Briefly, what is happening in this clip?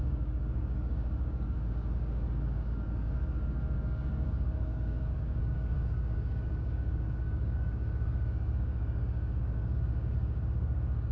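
Shacman X3000 heavy truck's diesel engine running steadily at cruise, heard from inside the cab as a loud, even low rumble with road noise, and a faint high whine above it.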